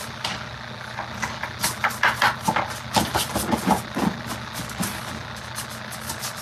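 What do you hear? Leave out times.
Workbench handling noises: small clicks and taps from paint brushes and bottles.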